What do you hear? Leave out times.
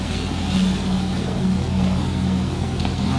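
Steady low electrical hum throughout, with faint scratchy strokes of a marker writing on a whiteboard.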